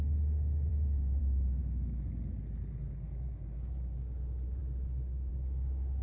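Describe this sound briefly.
A 2006 Suzuki Forenza's four-cylinder engine and road noise, heard from inside the cabin as a steady low drone while the car drives slowly at about 2,000 rpm.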